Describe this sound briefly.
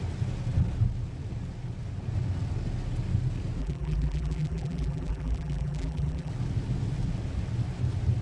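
Inside the cabin of a 2011 Maruti Suzuki Wagon R on the move on a wet road in rain: a steady low rumble of road, tyre and engine noise from its 998 cc three-cylinder petrol engine, with rain hiss on top.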